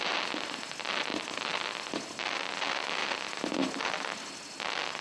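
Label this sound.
fireworks cake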